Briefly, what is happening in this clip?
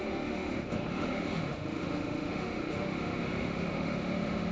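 Dirt bike engine running under throttle while riding a trail, its pitch wavering up and down with the throttle.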